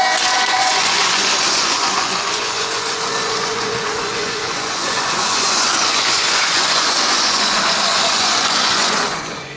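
Loud rushing, hissing train-crash noise lasting about nine seconds as a toy Lego train hits a car at a level crossing, with a brief horn-like chord near the start. It dies away near the end.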